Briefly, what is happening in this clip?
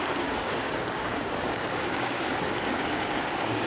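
G-scale model freight cars rolling along garden railway track.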